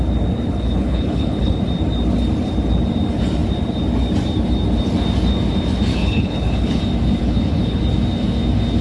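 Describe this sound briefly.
Container freight train reversing slowly, its wagons giving a steady low rolling noise on the rails.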